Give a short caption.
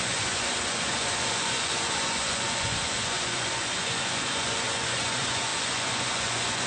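Circular knitting machine running.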